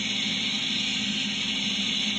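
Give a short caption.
Jeweler's rotary handpiece spinning a polishing wheel against a diamond-set gold grill, running steadily. It gives an even high hiss with a low hum underneath.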